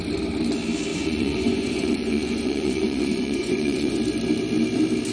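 Homemade Bedini generator running: its brushed fan motor gives a steady mechanical hum with several even tones.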